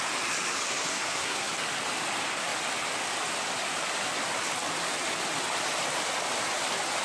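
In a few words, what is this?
stream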